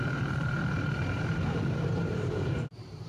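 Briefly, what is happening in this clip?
Steady outdoor street noise, mainly a motor vehicle engine running.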